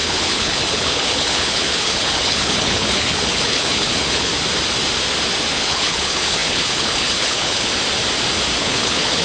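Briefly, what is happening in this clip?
Steady, even hiss of a rough sea with breaking waves.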